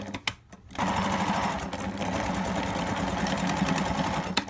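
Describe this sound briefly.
Sewing machine stitching a double-folded fabric hem.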